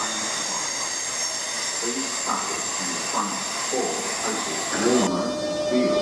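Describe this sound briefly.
Electric multiple-unit trains moving through a station platform: a steady high-pitched whine from the trains, with voices underneath.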